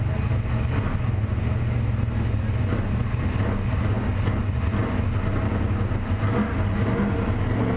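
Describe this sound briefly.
Stock car race engine running loud and steady at a lumpy idle.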